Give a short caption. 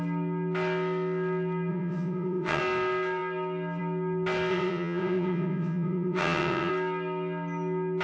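A single church bell swinging in its frame.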